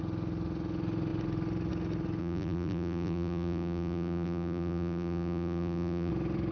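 The engine of a small outrigger fishing boat, heard from on board, running at a steady speed with an unchanging drone.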